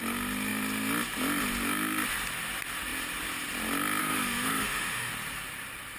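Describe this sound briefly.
2008 KTM 450 EXC-R's single-cylinder four-stroke engine being ridden off-road, heard from a helmet camera.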